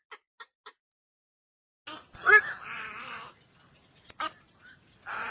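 Black-crowned night heron calling: a run of short clipped notes, about three a second, in the first second. After a pause come harsh croaking calls over a background hiss, the loudest about two and a half seconds in and a longer one near the end.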